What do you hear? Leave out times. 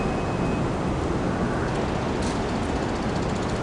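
Steady city traffic noise, a constant rumble and hiss without a break.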